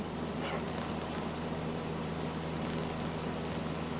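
Steady drone of a high-wing single-engine light plane's engine and propeller, heard from inside the cabin. The pilot says it is short of power and unable to climb.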